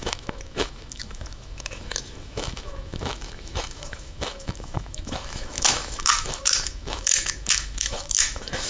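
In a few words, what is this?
eating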